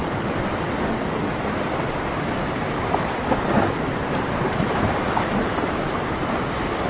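Small sea waves washing and breaking over a rocky, pebbly shoreline in a steady wash of surf noise, with wind blowing on the microphone. The sound swells briefly about three and a half seconds in.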